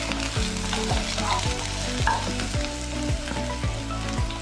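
Finely chopped garlic sautéing in a little hot oil in a pan, sizzling steadily.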